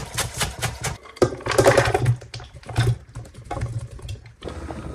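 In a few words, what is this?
knife chopping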